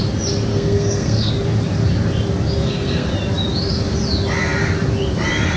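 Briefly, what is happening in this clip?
Many birds chirping and twittering without a break.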